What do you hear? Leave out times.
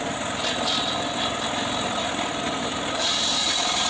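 Engine of a homemade portable sawmill (gergaji srekel) running steadily, with a constant whine over a dense mechanical noise.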